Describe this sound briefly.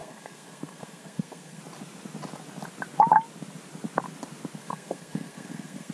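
Underwater sound picked up by a submerged camera.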